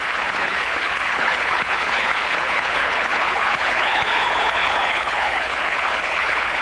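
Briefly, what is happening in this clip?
Arena crowd applauding a gymnast's vault.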